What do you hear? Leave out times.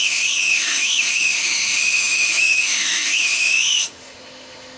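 Brass bar being turned on a Chinese mini lathe.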